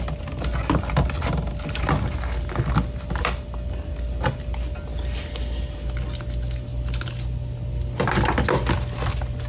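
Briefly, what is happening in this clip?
Kitchen handling noises.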